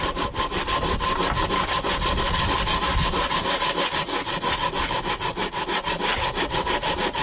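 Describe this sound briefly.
Handsaw cutting through an old wooden pole in steady back-and-forth strokes.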